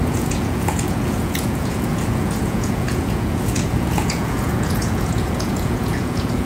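Opossum chewing and tearing at a rotisserie chicken carcass: irregular small wet clicks and smacks over a steady low background hum.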